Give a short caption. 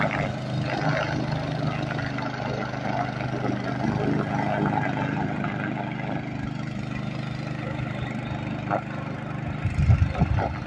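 Predator 212 single-cylinder four-stroke engine on a homemade long-tail mud motor, running steadily at a distance as it drives the canoe across the water.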